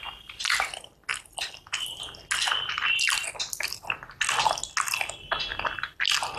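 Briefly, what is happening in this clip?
Close-miked chewing of a mouthful of egg biryani eaten by hand: irregular wet smacks, clicks and soft crunches.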